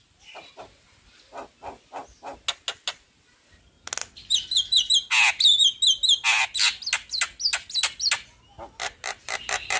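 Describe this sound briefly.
Male Javan myna singing, in long runs of rapid chattering notes.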